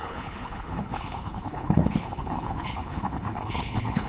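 Outdoor woodland ambience with a few scattered short knocks, the loudest about two seconds in.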